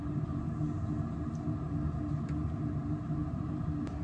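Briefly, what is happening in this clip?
Steady low machine hum and rumble with a few held tones, from kitchen equipment running, with a couple of faint clicks.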